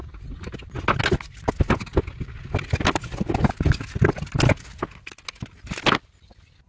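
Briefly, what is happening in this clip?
Hand disassembly of a plastic battery contactor block: scattered clicks and knocks of plastic housing parts and small components being handled and set down, with short scrapes.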